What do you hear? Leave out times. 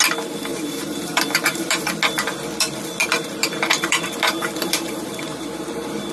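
A spatula scraping and tapping against a nonstick kadai as dry bitter-gourd masala is stir-fried.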